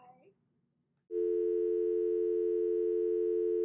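Telephone dial tone: a steady, loud two-note tone that starts about one and a half seconds in, after a short spoken goodbye.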